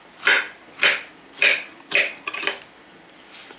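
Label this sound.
cutlery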